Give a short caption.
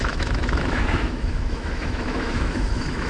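Mountain bike riding fast down a dry dirt and gravel trail: tyres rolling over loose gravel and hardpack, with knocks and rattles from the bike over bumps, and wind rumbling on the on-board camera's microphone. The tyre noise swells and fades through the turns.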